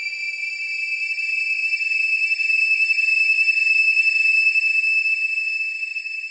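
Sound-art drone: a high, steady, buzzing whine with overtones, swelling a little in the middle and fading toward the end.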